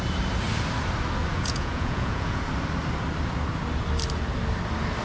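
Steady rumble and hiss of road traffic, with two short sharp clicks a couple of seconds apart.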